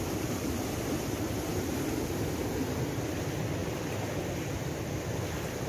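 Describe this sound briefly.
River water rushing over rocks in a small waterfall cascade, a loud, steady rush of whitewater.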